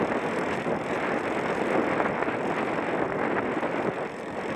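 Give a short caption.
Wind rushing over the microphone and the rattle of a cyclocross bike ridden over rough ground, with frequent sharp clicks and knocks.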